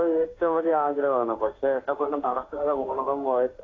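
A caller talking over a telephone line, the voice narrow and thin with nothing above the phone band.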